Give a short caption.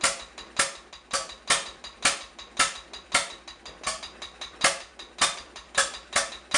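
H V McKay Sunshine 7hp single-cylinder stationary engine running, with sharp, evenly paced exhaust beats and metallic clatter from its moving parts between them.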